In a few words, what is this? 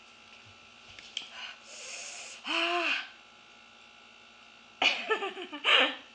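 nose blowing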